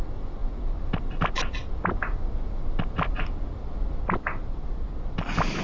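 Scattered small clicks and taps, several of them irregularly spaced, over a steady low hum, with a short breathy hiss near the end.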